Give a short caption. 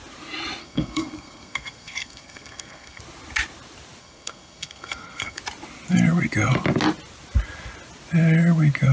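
Scattered sharp clicks and snaps of plastic as the sealed back cap of a wiper motor's control module is pried apart and its circuit board worked free.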